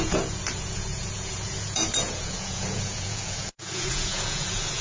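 A metal spatula scraping and clinking against a kadai as a thick masala paste is stirred, over a faint frying sizzle. There are two sharp clinks about two seconds in.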